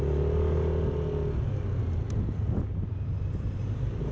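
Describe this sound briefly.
Yamaha motor scooter running while ridden, with steady engine and road noise.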